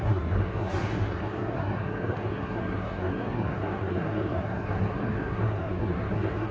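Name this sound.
subway train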